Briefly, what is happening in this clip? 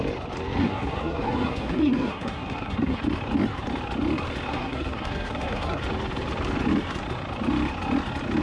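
KTM 300XC two-stroke enduro motorcycle being ridden on a trail, its engine revving up and falling back in repeated irregular throttle bursts.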